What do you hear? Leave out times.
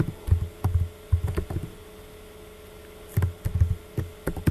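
Typing on a computer keyboard.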